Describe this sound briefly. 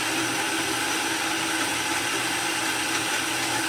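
Electric mini food chopper running steadily, blitzing a spice paste, with a constant motor whine and hum.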